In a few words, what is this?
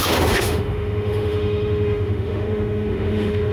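mechanical drone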